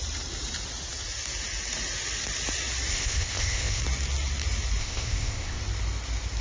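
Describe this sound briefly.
Raw flat iron steak sizzling on the hot grate of a charcoal grill.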